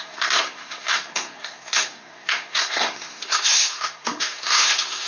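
Plastic crinkling and rustling, with light irregular clicks and taps of items and film handled in a plastic refrigerator drawer.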